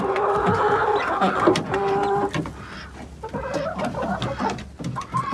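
Hens clucking in several short stretches, with a higher, held call near the end.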